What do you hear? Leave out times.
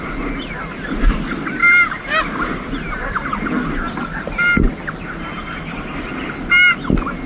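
Magpie geese honking in flight, faint and distant.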